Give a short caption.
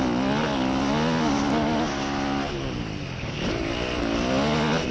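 Dirt bike engine revving hard on a motocross track. Its pitch repeatedly climbs and drops as the rider accelerates through the gears and rolls off the throttle for jumps and turns.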